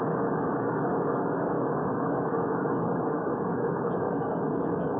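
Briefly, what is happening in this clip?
Steady cabin noise of an Airbus A320 in flight: the even rush of engines and airflow, unchanging throughout.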